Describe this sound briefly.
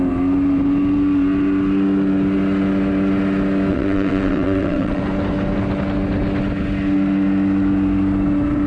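Speedboat engine accelerating.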